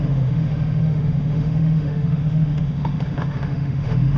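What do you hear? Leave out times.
1998 Jeep Cherokee XJ engine running steadily as it crawls over rock ledges.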